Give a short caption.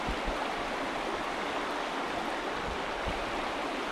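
Water rushing steadily down a cascading stream.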